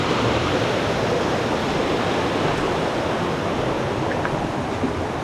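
Stream water flowing steadily, an even rushing noise.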